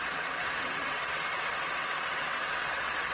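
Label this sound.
steam locomotive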